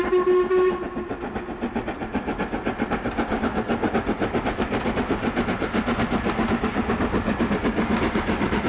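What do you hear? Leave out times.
LMS Black 5 4-6-0 steam locomotive 44871 working a train toward the listener, its exhaust beating fast and evenly and growing louder as it nears.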